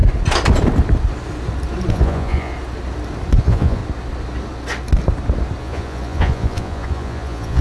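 Scattered metallic clicks and knocks of a tap wrench and tap being handled while a hole in a hammer head is threaded by hand in a mill vise, with a short louder rustle just after the start.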